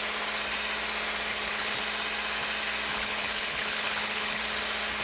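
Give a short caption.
Handheld electric coil whisk running at a steady pitch in a steel bowl of oil and water, whipping a homemade lotion mixture so that it emulsifies and thickens.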